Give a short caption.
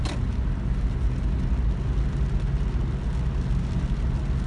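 Car heard from inside the cabin.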